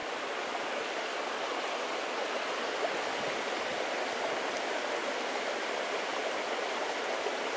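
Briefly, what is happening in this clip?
Stream water flowing steadily.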